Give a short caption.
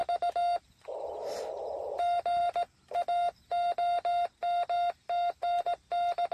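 Morse code keyed on a Yaesu FT-817 transceiver in CW mode: a steady single-pitched beep switched on and off in dots and dashes, most likely the rig's sidetone as the operator sends.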